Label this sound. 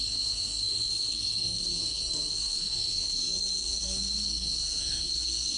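insects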